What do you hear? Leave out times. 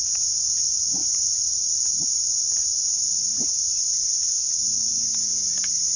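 Insects drone steadily at a high pitch throughout, over light clicks and taps of a spoon against a metal pan as salt is shaken in and stirred.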